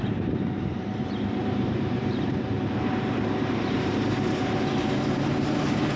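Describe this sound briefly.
A train approaching: a steady engine drone with a couple of held tones, growing steadily louder throughout.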